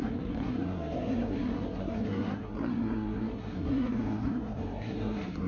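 Dirt bike engine running under load, its pitch rising and falling every second or so as the revs go up and down.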